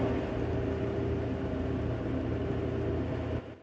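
Karaoke backing track's last held chord over a steady low drone, fading out near the end as the recording stops.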